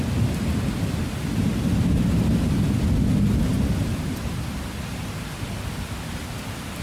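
Rolling thunder over steady rain: a low rumble that swells again about two and a half seconds in, then fades away, leaving the even hiss of rainfall.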